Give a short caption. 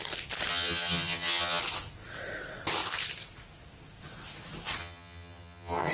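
Thin clear plastic packaging crinkling as a sheet of adhesive faceted accents is handled and slid out of its bag.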